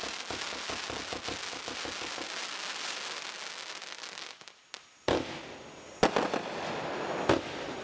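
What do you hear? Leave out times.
A 500g multi-shot fireworks cake firing shot after shot in quick, irregular succession, its colour-tipped comets and breaks crackling.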